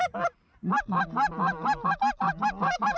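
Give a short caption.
Canada goose calls blown by the hunters in the blinds.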